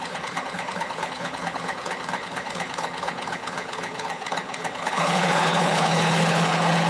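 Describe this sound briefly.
Kenmore 158.1040 portable sewing machine stitching through fabric.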